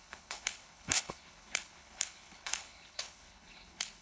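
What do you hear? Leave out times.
Airsoft guns firing.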